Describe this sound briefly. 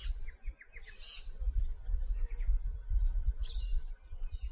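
Birds calling.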